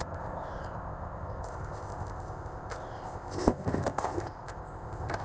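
Honda GC190 single-cylinder overhead-cam engine running steadily, with a few short knocks about two-thirds of the way through and near the end.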